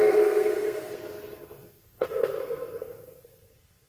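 The fading tail of a man's loud, drawn-out voice, dying away about half a second in. A little past the middle come two short clicks with a brief ringing tail.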